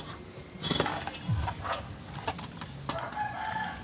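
A rooster crowing in the background, a drawn-out pitched call in the latter part, over scattered light clicks and taps from handling small tools.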